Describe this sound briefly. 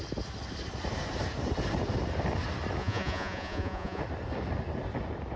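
The twin rear-mounted GE CF34 turbofan engines of a Mitsubishi CRJ-900LR regional jet at takeoff thrust during its departure roll.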